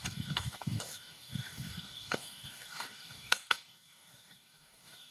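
Light clinks and taps of a utensil against a container, a handful of them spread over the first few seconds, the sharpest about three and a half seconds in. Dull handling thumps come with them in the first two seconds. It grows quieter after about four seconds.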